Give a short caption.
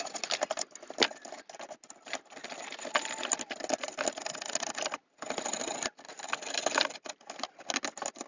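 A toothbrush dipped in solvent scrubbing a dirty set-top box circuit board.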